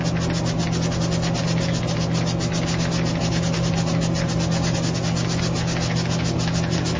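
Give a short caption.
Plasti Dip aerosol spray can hissing in short bursts as rubber coating is sprayed onto wheel rims.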